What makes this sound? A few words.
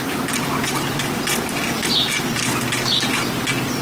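clicking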